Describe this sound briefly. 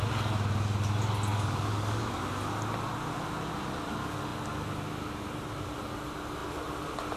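Low rumble of road traffic, a vehicle passing close by.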